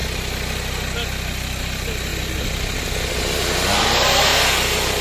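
Off-road 4x4 engine running with a steady low drone, revving up briefly about three and a half seconds in.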